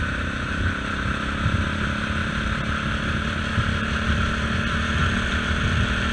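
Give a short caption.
CSC RX4 motorcycle engine running as the bike is ridden, with wind rushing over the camera microphone.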